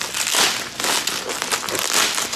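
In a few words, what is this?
packaging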